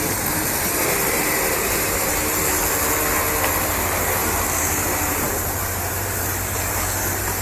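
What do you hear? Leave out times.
EP2D electric train making a steady low hum over an even rumble.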